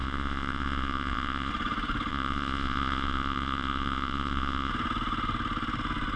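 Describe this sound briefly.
KTM EXC enduro motorcycle's single-cylinder engine running steadily at low throttle as the bike rolls slowly.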